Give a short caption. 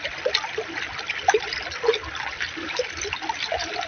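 Shallow creek trickling and splashing over rocks: a steady rush of running water with many small splashes.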